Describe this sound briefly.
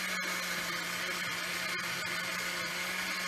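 Electric mixer-grinder running steadily, grinding coconut, green chili and onion into chutney: an even motor hum with a high whine over it.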